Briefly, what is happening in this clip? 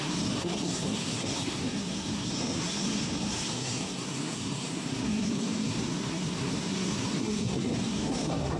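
Small petrol engine of a concrete vibrator running steadily, with concrete pouring from a pump hose onto the rebar slab.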